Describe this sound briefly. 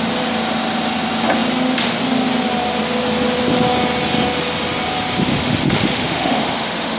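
Volvo EC160BLC excavator's diesel engine running steadily, a constant hum.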